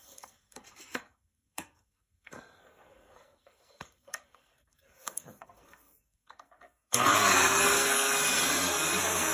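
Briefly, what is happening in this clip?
Scattered handling clicks and knocks.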